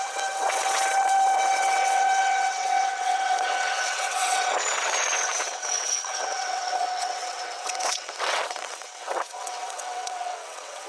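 A steady machine whine with overtones, dipping in pitch near the end, with a faint high tone slowly falling in pitch through the middle. Landscape fabric rustles and a few short clicks sound as the fabric is pulled and pinned over a metal raised bed.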